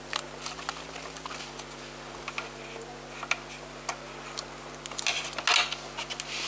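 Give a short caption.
Close handling noises as clear sticky tape is wrapped around a pair of wooden chopsticks: scattered small clicks and taps.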